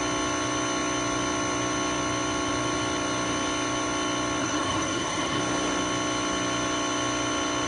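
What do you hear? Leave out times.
Pressure washer running steadily with a constant motor-and-pump drone.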